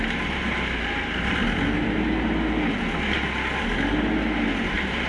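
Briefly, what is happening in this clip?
Hitachi mini crawler excavator's diesel engine running, its pitch rising and falling again and again as the arm and bucket work.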